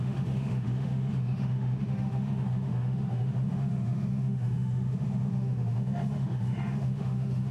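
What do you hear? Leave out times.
Turbocharged drag-race Nissan pickup's engine idling loudly and steadily.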